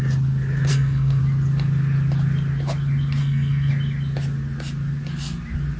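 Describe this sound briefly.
A hand working on a truck's metal door jamb while a stick-on grab handle is pressed in place: light scattered clicks and rubs over a steady low hum.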